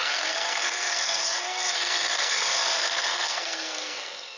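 Einhell sliding miter saw crosscutting a pine board, the blade running with a faint steady whine that fades out about three and a half seconds in.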